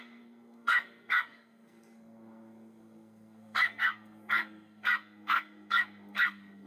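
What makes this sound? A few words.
dog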